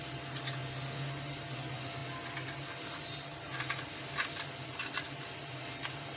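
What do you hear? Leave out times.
Steady high-pitched trill of a cricket over a low hum, with a few faint scrapes and clicks of a spoon scooping the seeds out of a peeled round gourd (tinda).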